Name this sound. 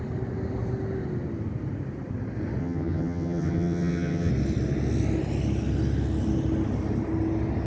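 engine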